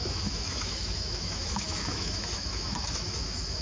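Steady high-pitched outdoor background hiss, with a few faint clicks and one sharper click about three seconds in.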